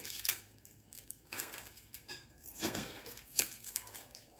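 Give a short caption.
Plastic wrapping and a cardboard food box rustling and crinkling as hands lift out and handle a round tin.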